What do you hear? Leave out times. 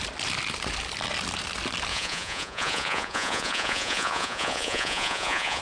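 Water trickling and pouring, mixed with the crinkly rustle of dry leaf litter. The hiss drops out briefly a few times.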